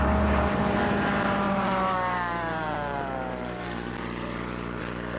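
Formula One racing plane Nemesis, with its four-cylinder Continental O-200 engine, passing at high speed. The drone of the engine and propeller drops in pitch about two to three seconds in as it goes by, then fades.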